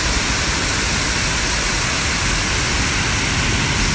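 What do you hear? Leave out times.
Hand-held dog grooming blower running steadily at full power, its air blown over a standard poodle's dried coat to check for mats.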